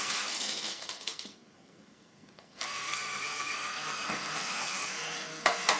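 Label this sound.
toy excavator motor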